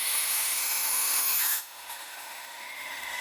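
Circular saw with a Diablo Steel Demon blade cutting through steel tubing, a loud, harsh, hiss-like cut lasting about two seconds. Then the cut stops and the saw runs on more quietly, a faint whine slowly falling in pitch as the blade winds down.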